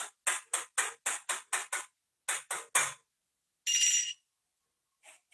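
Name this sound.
plastic parts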